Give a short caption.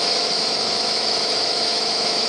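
Multi-needle quilting machine running at high speed (rated 1500 rpm): a loud, steady mechanical running noise with a constant hum.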